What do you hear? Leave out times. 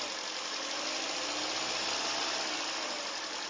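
2013 Hyundai Elantra's 1.8-litre four-cylinder engine running smoothly, its pitch rising and falling gently a few times as it is revved up a little. There is no misfire: the engine runs normally now that a faulty fuel injector has been replaced.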